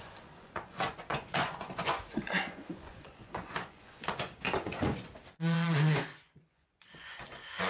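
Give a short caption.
A handheld power drill driving screws into a round electrical box on a plywood ceiling: several runs of the motor.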